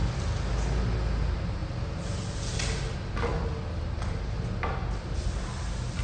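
Poker table cloth rustling as it is smoothed and then lifted and folded back off the table top, with a few sharp clicks and knocks in between.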